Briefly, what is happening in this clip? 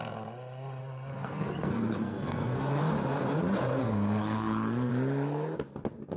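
Rally cars at full throttle on a gravel stage, engines revving hard and climbing in pitch, dropping back at each gear change as they pass, with gravel and stones scraping and spraying under the tyres. Several passes follow one another.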